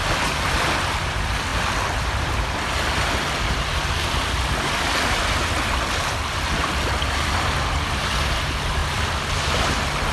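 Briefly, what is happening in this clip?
Small waves lapping and washing steadily on a sandy beach, with wind rumbling on the microphone.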